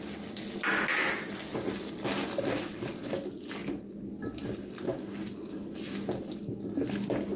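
Slotted spatula scraping and clinking against a hammered stainless-steel pan as chicken and vegetables in a cream sauce are stirred and tossed, with a louder clatter about half a second in and the food sizzling underneath.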